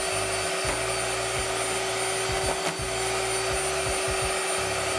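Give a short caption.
Handheld electric mixer running steadily with a constant hum, its beaters whipping cream in a plastic bowl toward stiff peaks.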